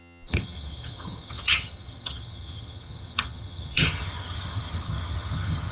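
After half a second of dead silence, a few sharp isolated clicks about a second apart, the loudest near two seconds in, then a faint hiss building near the end as bamboo sparklers catch and start to fizz.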